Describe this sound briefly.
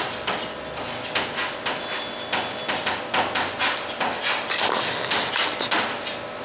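Chalk writing on a blackboard: a run of light taps and short scratches as letters are written.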